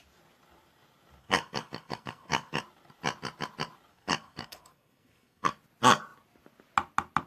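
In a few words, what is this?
pig grunts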